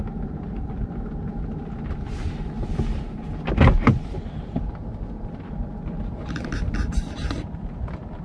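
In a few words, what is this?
car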